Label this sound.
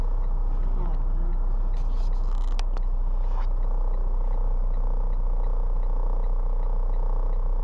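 vehicle hum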